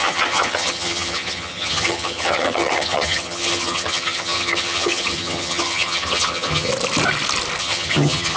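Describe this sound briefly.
Water from a pipe pouring and splashing over plastic toy guns as hands rub and scrub them, with small clicks and clatter of plastic being handled.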